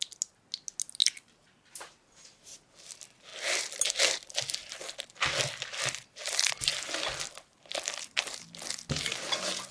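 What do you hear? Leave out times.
Spatula stirring and folding flour and nuts into melted chocolate in a glass bowl, making a thick cookie batter.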